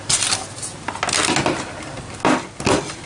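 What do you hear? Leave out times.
Small parts being handled on a workbench: irregular clicks, light knocks and rustling, a dozen or so scattered through, over a faint low hum.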